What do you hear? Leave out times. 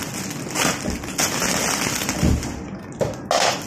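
Clear cellophane gift wrap crinkling and crackling as it is cut with scissors and pulled open by hand.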